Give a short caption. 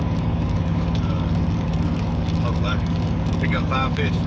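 Vehicle engine and road noise heard inside the cabin while driving.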